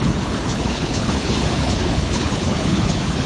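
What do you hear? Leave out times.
Heavy surf breaking and washing up a sand beach: a steady, dense rush with a strong low rumble, buffeted by wind on the microphone.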